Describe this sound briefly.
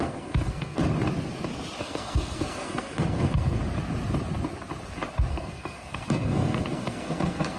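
Fireworks display.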